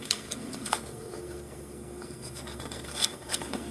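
Pages of a small paper instruction booklet being turned and handled: a few faint, brief paper crackles and flicks, a couple near the start and a small cluster near the end.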